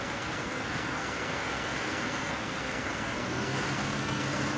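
Road and engine noise inside a moving vehicle's cabin. About three seconds in, an engine hum rises in pitch and then holds steady.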